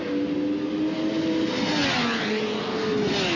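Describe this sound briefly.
Racing motorcycle engines running at speed on a circuit.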